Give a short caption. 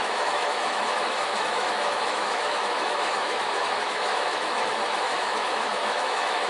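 Small live-steam model engine running steadily and driving a belt-driven Meccano model, a rapid, even mechanical clatter over a steady hiss. Its boiler is not quite making enough steam.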